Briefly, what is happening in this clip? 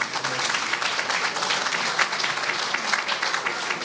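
Audience applauding.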